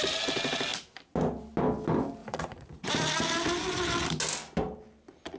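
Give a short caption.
Cordless driver undoing the screws of the generator's plastic cover, its motor whining in three short spells with brief pauses between, after a few light clicks.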